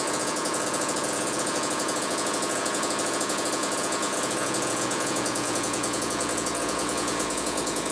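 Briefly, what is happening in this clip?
Vintage McCulloch 1-40 chainsaw's two-stroke engine running steadily on the bench without load. The mechanic is unsure of the cause of its poor running, which he thinks could be a bad crankshaft seal or sludge in the crankcase.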